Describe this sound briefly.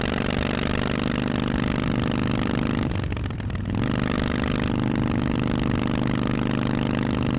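Harley-Davidson Forty-Eight's 1200 cc V-twin through Vance & Hines exhaust pipes, running steadily under way.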